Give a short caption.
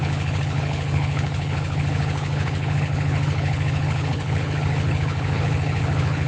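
Band sawmill running, its blade cutting lengthwise through a log as a wide slab is sawn off, over a steady low drone from the machine's drive.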